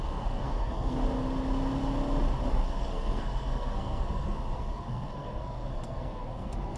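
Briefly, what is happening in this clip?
Car engine pulling hard on a race track, heard from inside the cabin over road and wind noise.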